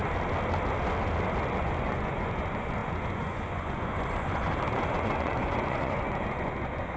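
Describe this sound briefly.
Loaded CSX coal hopper cars rolling past at close range: a loud, steady rumble of steel wheels on the rails.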